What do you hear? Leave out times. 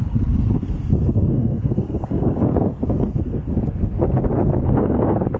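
Wind buffeting the microphone in gusts.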